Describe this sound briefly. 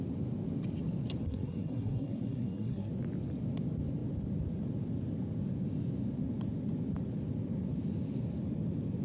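Steady low rumble of surf and wind at a rocky seashore, with a few faint scattered clicks.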